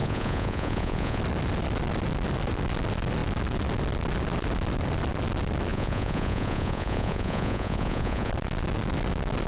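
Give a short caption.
Constant heavy wind rush on the microphone of a camera mounted on the front of a Honda CB400 motorcycle, mixed with the bike's engine running at a steady cruise.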